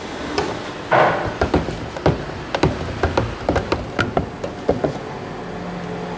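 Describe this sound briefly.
Metal utensils clinking and clattering against steel cookware.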